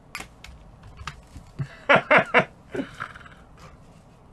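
A dog barking three times in quick succession about two seconds in, then once more, softer, about a second later. A few faint clicks come before the barks.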